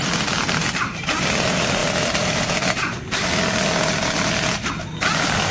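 Pneumatic impact wrench hammering on a truck's wheel lug nuts in four short runs, with brief pauses between them.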